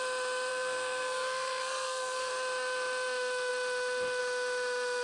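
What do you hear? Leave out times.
Cordless drill boring holes into brick.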